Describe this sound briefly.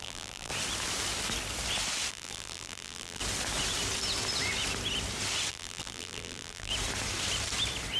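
Bush ambience at dusk: birds chirping over a soft noisy background.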